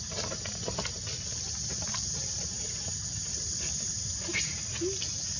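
Soft scattered clicks and rustles from a newborn macaque nursing at its mother's nipple, the sharpest click just under four and a half seconds in, over a steady high-pitched drone.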